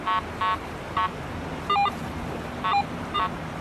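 Garrett AT Pro metal detector sounding its target tone as the coil sweeps over a target: about six short beeps at uneven intervals, some stepping down in pitch partway through. This is a nice, repeatable signal from a non-ferrous target reading in the 70s on the target ID.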